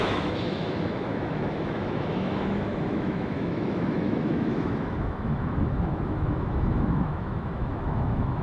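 Military tactical vehicle driving away over dusty ground: a steady low engine rumble with tyre noise, its higher sounds fading in the first half-second as it pulls away.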